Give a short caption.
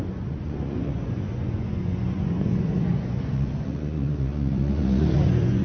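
Motor vehicle traffic: engines running steadily.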